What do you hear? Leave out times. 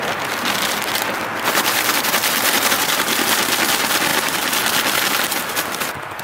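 A brown paper bag holding a donut and cinnamon sugar is shaken hard to coat the donut, giving a rapid crinkling, rattling rustle.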